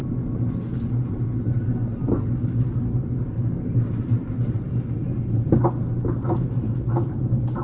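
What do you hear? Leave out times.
Wiegand alpine coaster sled being hauled up the lift section on its steel tube track: a steady low hum with irregular clacks and knocks from the sled's wheels and running gear.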